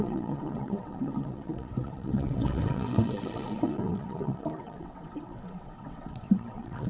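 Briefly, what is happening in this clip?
Scuba diver breathing on a regulator, heard underwater.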